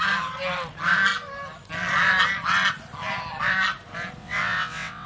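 A flock of domestic white geese honking over and over, several birds calling at once.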